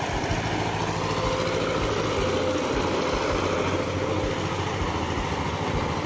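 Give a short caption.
Power tiller's single-cylinder diesel engine running steadily with an even beat, the machine being driven round over cut rice stalks to thresh the paddy.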